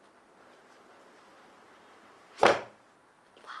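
Cardboard lid of a Google Nest Mini box being slid off: one quick loud swish about two and a half seconds in, then a softer brush of cardboard near the end.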